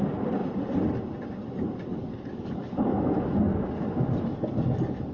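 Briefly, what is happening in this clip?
Thunder.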